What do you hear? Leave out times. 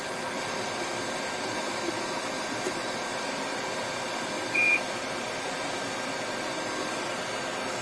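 Steady whirring hum of a running fan motor.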